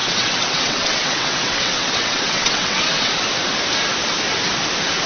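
Steady hiss of background noise, with one sharp click about two seconds in as a blank cartridge is pressed into the Blow Compact pistol's spring-loaded magazine.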